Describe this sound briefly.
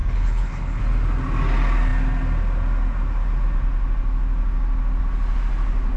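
Car driving through city traffic: a steady deep road rumble.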